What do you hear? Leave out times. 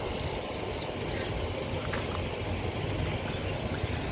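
Steady low outdoor rumble, with faint short bird chirps and a few clicks now and then.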